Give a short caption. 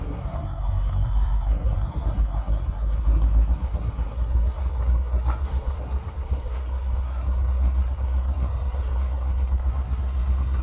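A train rolling past: a steady, loud low rumble of railroad cars on the track.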